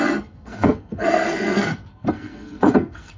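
A small block plane shaving wood off a drum shell's bearing edge in repeated strokes, taking down high spots to true the edge. Two longer strokes of under a second each are followed by shorter, sharper scrapes, the sharpest about two and a half seconds in.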